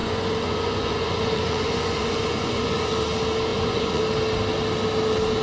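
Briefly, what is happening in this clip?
Volvo heavy truck's diesel engine running as it hauls a loaded double-trailer coal road train.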